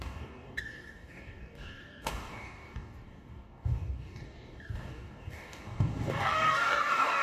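Badminton rally: several sharp racket strikes on the shuttlecock, with short squeaks of shoes on the court between them. About five and a half seconds in, loud shouting and cheering break out at the end of the rally, and this becomes the loudest sound.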